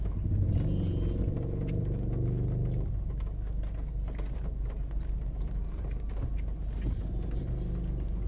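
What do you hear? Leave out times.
Steady low rumble inside a car.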